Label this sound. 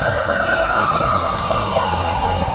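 siren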